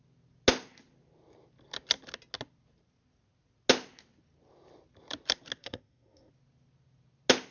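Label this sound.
rifle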